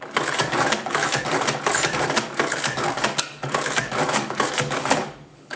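A 1922 Burroughs Class 3 adding machine being worked by its hand crank pull after pull, its gears and printing mechanism clattering in dense, rapid clicks for about five seconds, with a short lull near the end.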